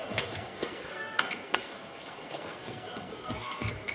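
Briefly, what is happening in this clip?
A badminton rally: a feathered shuttlecock struck back and forth by rackets in a string of sharp, irregular hits, with the squeak of players' shoes on the court mat, over the murmur of a hall crowd.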